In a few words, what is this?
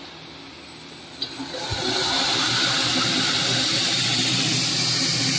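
rewinding machine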